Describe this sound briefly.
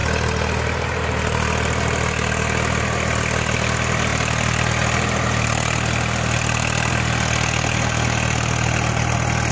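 Swaraj 855 FE tractor's three-cylinder diesel engine running steadily under load in third gear, pulling a working super seeder whose rotor churns the straw and soil of a paddy field.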